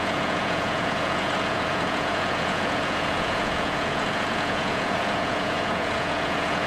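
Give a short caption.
John Deere 5075E tractor's three-cylinder diesel engine running steadily.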